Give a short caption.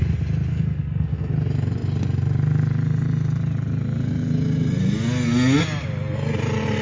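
Kawasaki KFX400 four-stroke quad and big-bore Yamaha YZ125 two-stroke dirt bike engines running on a dirt flat track.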